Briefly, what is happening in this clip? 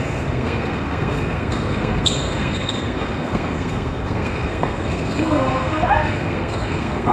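Outdoor tennis court ambience: a steady background hum.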